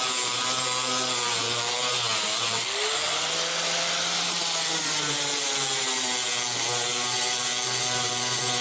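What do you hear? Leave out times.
Chicago Electric angle grinder with a 60-grit flap disc running under load, grinding old body filler (Bondo) off a car's steel roof.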